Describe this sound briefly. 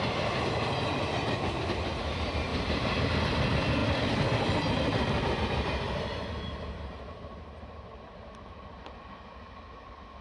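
Indian Railways electric passenger train passing close at speed.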